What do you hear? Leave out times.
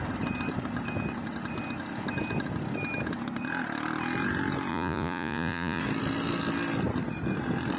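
A moving motor vehicle, heard from on board.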